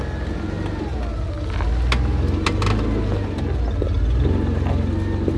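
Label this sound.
SUV engine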